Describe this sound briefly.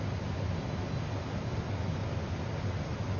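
Steady low rumble of simulated flight-deck noise from an Airbus A320 full flight simulator's sound system: airflow and engine sound, even and unbroken.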